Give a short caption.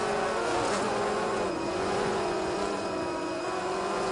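Mini FPV quadcopter's brushless motors whining at high speed, the pitch sliding up and down as the throttle changes.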